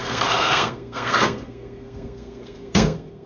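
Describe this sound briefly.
Metal trays of a COSORI food dehydrator being handled and slid into its rack: sharp clicks and knocks with a few longer scraping slides.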